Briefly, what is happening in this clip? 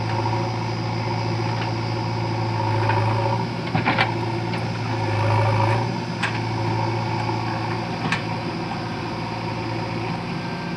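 JCB 3DX backhoe loader's diesel engine running steadily while the backhoe arm digs soil, with a few sharp clanks from the arm and bucket.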